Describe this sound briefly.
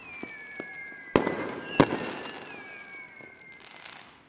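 Fireworks display: bangs and repeated crackling bursts.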